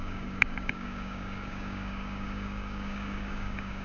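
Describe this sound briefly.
ATV engine running steadily while riding a gravel trail.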